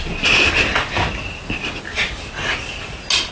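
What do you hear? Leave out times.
A Samoyed's short, quiet whines and snuffling breaths, scattered through.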